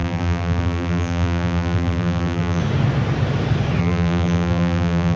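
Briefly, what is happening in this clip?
Steady low outdoor background rumble.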